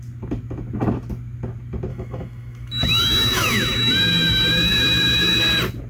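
Cordless drill run into a 3D-printed plastic panel for about three seconds, starting about two and a half seconds in. Its whine falls in pitch as it first bites, then holds steady until it stops abruptly. Light handling clicks and taps come before it.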